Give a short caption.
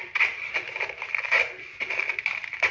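Fingers working shampoo lather through wet, tightly curled hair: a run of short, irregular scratchy rubs.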